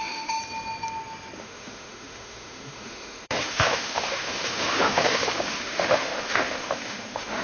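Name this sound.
ploughing footsteps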